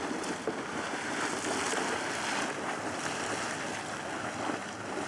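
Super Frying Pan Geyser erupting: a steady rushing hiss of steam and water venting from the ground, with one short click about half a second in.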